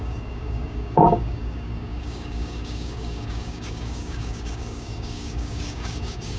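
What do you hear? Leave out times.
A rag rubbing finish onto a wooden shelf in irregular, hissy wiping strokes.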